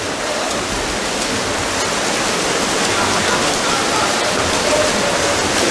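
Steady rushing noise of water splashing and churning in a swimming pool during water polo play, with faint voices now and then.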